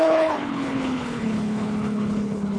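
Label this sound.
car exhaust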